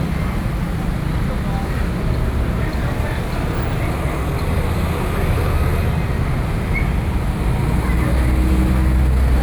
Puxin - Entrance to the market
Noon, the streets of the Corner, traffic noise, Hours markets coming to an end, Tidying up, Sony PCM D50+ Soundman OKM II